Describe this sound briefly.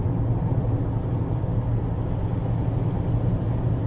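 Steady road and engine noise heard from inside a car's cabin while it cruises along a highway, with a constant low hum.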